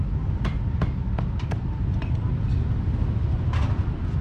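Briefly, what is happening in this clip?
Busy street-market din: a steady low rumble of traffic and engines.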